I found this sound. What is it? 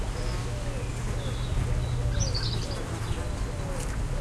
Garden Bees
Ambisonic recording done with a Soundfield SPS200 microphone and Nagra VI recorder, converted to binaural by Harpex (KU100 HRTF).
Bees in a residential garden
birds, ambisonic, bees, ambience, nature, Ambiance, field-recording, SPS200, Soundfield, garden, Binaural, KU100, Nature-sounds